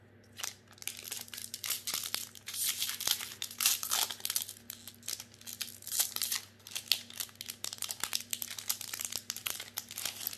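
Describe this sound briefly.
Foil wrapper of a Magic: The Gathering booster pack crinkling and tearing as it is opened by hand and the cards are slid out.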